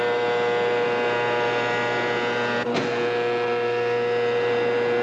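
Westinghouse Electro robot's motors whirring as it walks, a steady hum of several held tones, with a brief click about three seconds in.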